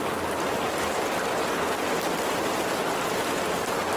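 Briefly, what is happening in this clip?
Steady rain pattering on the windshield and cab of a semi-truck, heard from inside the cab as an even, unbroken hiss of drops.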